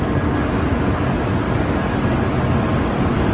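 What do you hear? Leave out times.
Tokaido Shinkansen train noise: a steady rumble and hiss.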